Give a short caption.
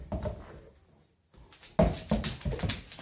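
A dog nosing and pawing a red rubber chew toy across a hardwood floor, the toy knocking and clattering on the floor and against furniture legs. The knocks come in three bursts.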